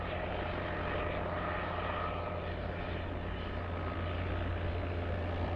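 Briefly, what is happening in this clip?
Guimbal Cabri G2 light helicopter hovering low as it comes in to land: a steady drone from its piston engine and rotors, with a high steady whine on top.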